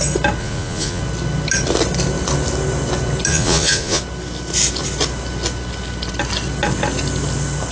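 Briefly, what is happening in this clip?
Eating sounds: a metal fork clinking and scraping against a plate of fried instant noodles, mixed with chewing and biting.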